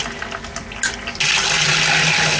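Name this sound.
water valve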